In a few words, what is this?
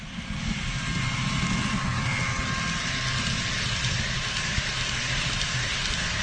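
model train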